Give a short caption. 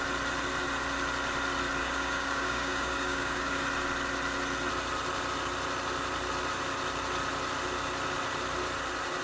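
Knee-type milling machine running steadily.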